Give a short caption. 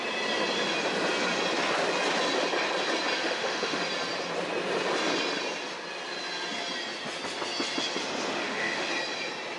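Freight cars of a CSX manifest train rolling past, with wheels clicking over rail joints in recurring clusters and thin high squealing tones from the wheels.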